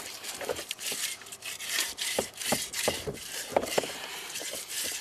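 A coarse brush scrubbing a greasy rear wheel hub in a tub of heavy-duty degreaser, in quick, irregular back-and-forth strokes.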